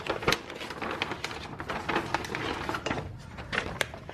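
Large paper poster rustling and crinkling as it is handled by hand, with many sharp crackles.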